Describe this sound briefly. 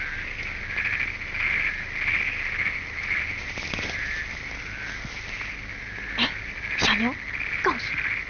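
A dense, continuous night chorus of frogs calling, many high-pitched warbling voices overlapping.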